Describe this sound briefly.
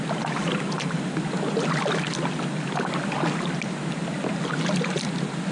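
Double-bladed kayak paddle dipping and pulling through calm lake water, stroke after stroke, with water trickling and dripping off the blades. Small ticks and splashes are scattered throughout.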